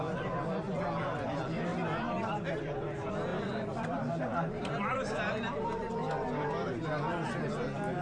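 Several men talking over one another at close range: overlapping chatter and greetings from a small crowd, with no single voice standing out.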